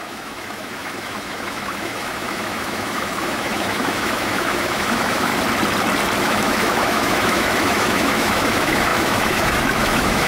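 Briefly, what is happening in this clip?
Water of a rocky stream running, a steady rushing sound that fades in gradually from near silence.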